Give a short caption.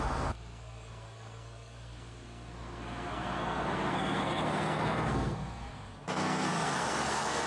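Mercedes E63 AMG's V8 engine running at speed, heard in short edited stretches that cut in and out abruptly.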